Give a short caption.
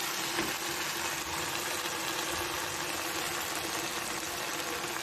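Steady hiss of food cooking on the stove, with a faint steady hum underneath.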